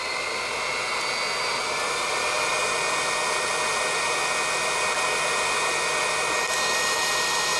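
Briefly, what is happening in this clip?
Hot air gun of a JCD 8898 rework station blowing.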